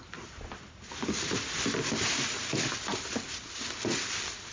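Rummaging through shopping haul items: a steady rustling with a run of light knocks and clatters, the two sharpest about three and four seconds in, as a plastic cookie container is picked up.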